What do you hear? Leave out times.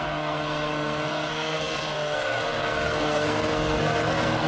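Engine of a small 1980s Ockelbo Poro snowmobile running at a steady pitch and growing louder as the machine comes closer.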